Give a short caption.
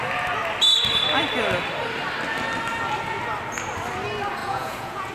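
Youth basketball game in a large hall: a basketball bouncing on the court under a steady hubbub of children's and spectators' voices.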